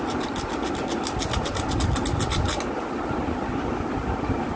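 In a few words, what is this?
sandpaper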